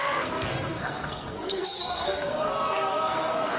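Basketball game sound in a gym: a ball bouncing on the hardwood floor amid voices echoing in the hall, with a few sharp knocks about one and a half seconds in.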